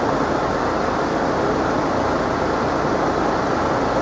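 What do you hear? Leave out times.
Steady rushing background noise with no change in level.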